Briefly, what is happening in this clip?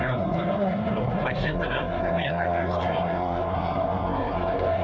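Benelli TRK 502 parallel-twin engine and exhaust running at a steady cruising speed, heard over wind rushing past the microphone. The engine note holds almost level throughout.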